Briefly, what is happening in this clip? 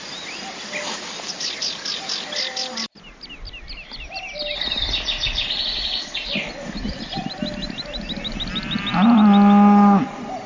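Cattle mooing.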